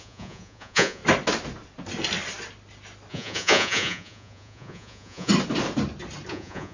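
Wooden key racks being handled and set down near a piano keyframe: a quick run of sharp wooden knocks about half a second in, then several scraping, clattering movements of wood on wood.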